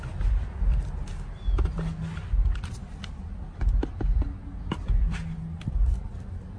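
Small metal hand trowel scooping and tipping soil into a plant pot: a scatter of short, irregular scrapes and clicks as the blade works the soil, over a low rumble that comes and goes.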